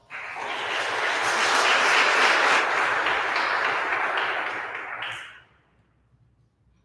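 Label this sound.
applause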